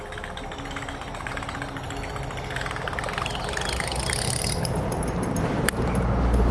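Baitcasting reel being cranked to retrieve the lure, its gears whirring in fine rapid ticks. A rushing noise swells about three and a half seconds in, and a low rumble comes in near the end.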